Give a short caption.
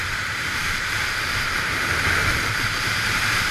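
Skis running down a packed, tracked piste.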